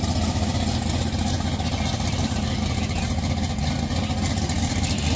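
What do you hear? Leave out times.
A first-generation Chevrolet Camaro's engine and exhaust rumbling steadily as the car drives past and away down the street.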